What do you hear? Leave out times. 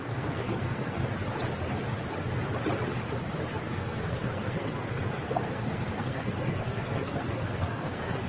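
Shallow water running steadily down a narrow stone-walled channel, a constant even rush.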